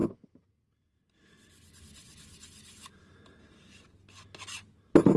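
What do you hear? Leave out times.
Shoemaker's knife being sharpened on a wooden-backed sharpening block. A few knocks and clacks come as knife and block are picked up.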